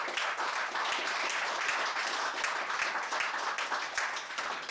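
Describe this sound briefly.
Audience applauding.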